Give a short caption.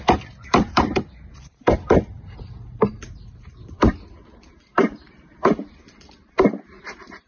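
Cleaver chopping lemongrass stalks on a thick wooden chopping block.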